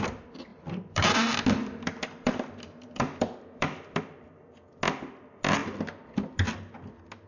Piano Destruction - Squeak 3
Wooden shards of a partially destroyed piano being jiggled to produce a squeaking sound. Recorded close so less of the room is heard. Recorded in 2001.